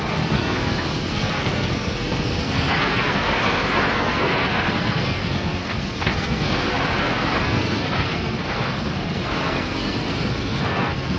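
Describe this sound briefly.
Wind rushing over the camera microphone of a Bajaj Pulsar NS200 motorcycle cruising at steady speed, with the single-cylinder engine running underneath.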